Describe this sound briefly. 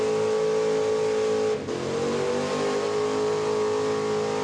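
Early-1970s Dodge pickup's engine at full throttle pulling a weight-transfer sled.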